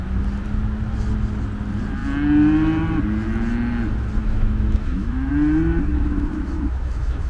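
A large farm animal calling twice, two drawn-out calls of nearly two seconds each, the second sliding up in pitch at its start, over a steady low hum.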